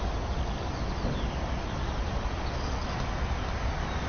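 Intercity train approaching on the electrified main line: a steady rumble of wheels on rail, with birds chirping faintly.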